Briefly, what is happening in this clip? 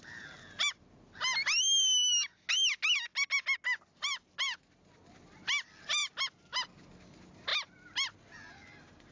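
Common gulls calling at close range.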